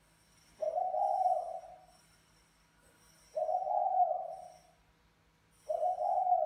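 Caged male spotted dove cooing in courtship calls meant to stir a hen. There are three low coo phrases, each a little over a second long, about two and a half seconds apart.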